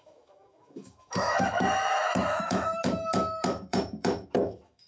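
A rooster crows loudly, and over the end of the crow come about seven sharp hammer blows in quick succession, roughly three a second, as a nail is driven into a wooden barn rafter.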